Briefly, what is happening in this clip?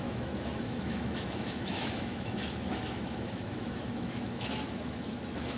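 A passenger train passes slowly alongside the platform.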